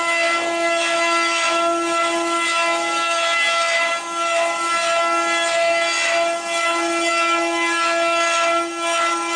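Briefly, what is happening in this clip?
Multi-spindle CNC wood carving machine running, its router spindles giving a steady high whine while the cutters carve the wooden blanks, with a rough hiss of cutting underneath.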